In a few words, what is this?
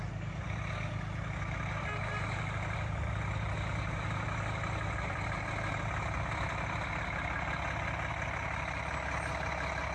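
truck engine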